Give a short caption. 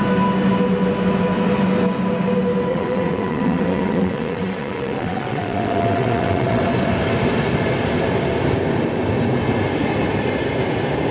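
VR class Sr2 electric locomotive pulling away past the platform.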